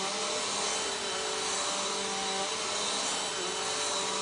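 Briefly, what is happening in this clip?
Corded upright vacuum cleaner running steadily on carpet.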